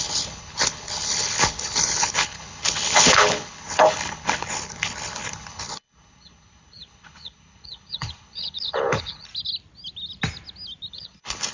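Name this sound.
bamboo chopping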